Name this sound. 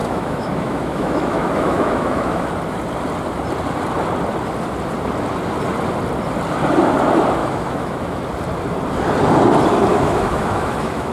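waves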